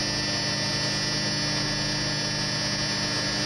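Steady electrical hum with a faint hiss, unchanging throughout; no other sound.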